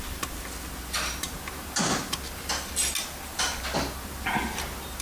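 Scattered small, irregular clicks and scratches of fingernails and fingers working heat-shrink tubing along thin wire leads at a small metal connector, loudest just after the start.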